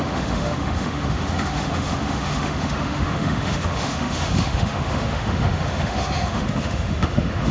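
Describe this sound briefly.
Bulldozer's diesel engine running steadily, with scattered clanks from its steel crawler tracks and a squeal that rises and falls now and then.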